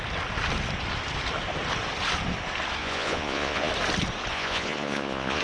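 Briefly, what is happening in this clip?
Wind buffeting the microphone over shallow surf washing across wet sand, a steady rushing noise.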